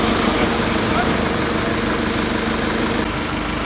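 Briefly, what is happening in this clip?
Police vehicle engines running as the vehicles drive slowly along a street, with people's voices in the background.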